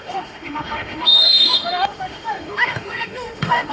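Pitch-side sound of a football match: several voices calling out across the field, and a short, shrill referee's whistle blast of about half a second a little over a second in. Near the end comes one sharp thud of a football being kicked.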